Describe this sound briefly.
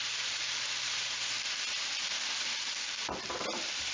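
Day-old rice and soy sauce sizzling in a hot pan for fried rice.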